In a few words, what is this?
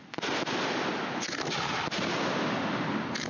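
fireworks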